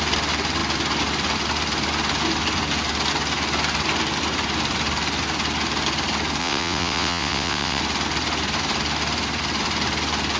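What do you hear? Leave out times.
A 2006 Powerscreen Chieftain 1400 mobile screening plant running steadily under load: its diesel engine and vibrating screen drone evenly beneath a constant rushing noise of sand and gravel passing over the deck and conveyor.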